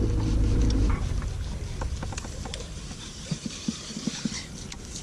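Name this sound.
trolling motor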